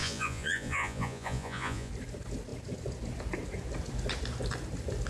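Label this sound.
puppy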